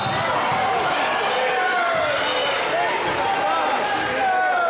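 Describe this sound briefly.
Basketball bouncing on a hardwood gym floor amid indistinct shouting voices from players and spectators, echoing in a large gym.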